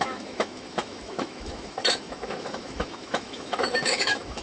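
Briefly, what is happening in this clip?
Household items clinking and knocking together as they are handled, in scattered light strikes, a few of them ringing briefly.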